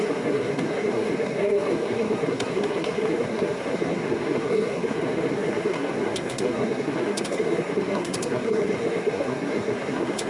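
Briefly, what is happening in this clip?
Long-handled ratchet clicking in short quick runs, with pauses between, as the oiled flywheel bolts are run down. Under it a steady background hum.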